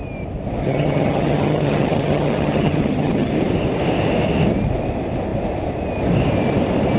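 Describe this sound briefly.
Loud wind noise on the camera microphone from the airflow of a paraglider in flight, rising and easing unevenly.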